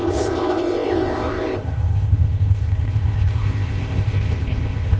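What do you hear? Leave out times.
CSX diesel locomotive passing close by: its engine rumbles steadily while the horn sounds two blasts.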